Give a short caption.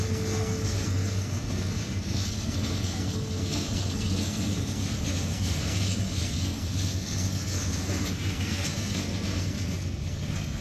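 Freight cars of a CSX manifest train rolling past at close range.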